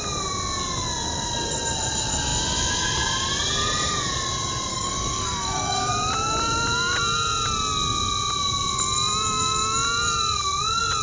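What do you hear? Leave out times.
Motors of a 75 mm micro FPV drone whining in flight, the pitch wandering up and down as the throttle changes. A steady high tone runs underneath.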